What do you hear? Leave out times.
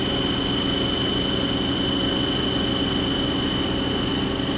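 Haas DS-30SS CNC lathe's 20 hp sub-spindle running at 2,500 RPM: a steady high whine over a low machine hum.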